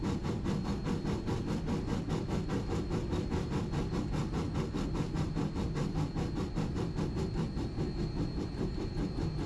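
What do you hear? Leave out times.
Rio Grande Southern No. 20, an 1899 4-6-0 ten-wheeler steam locomotive, running steadily along the track. A dense, rapid, even rhythm keeps up throughout, with a faint steady high tone underneath.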